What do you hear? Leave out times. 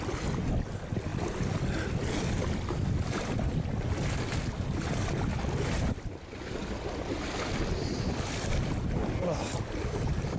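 River water rushing and rippling in a fast, fairly high flow around a wading angler, with wind buffeting the microphone in irregular gusts.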